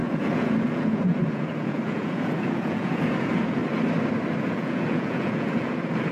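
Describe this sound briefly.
Steady road and tyre noise heard inside a car cruising at highway speed.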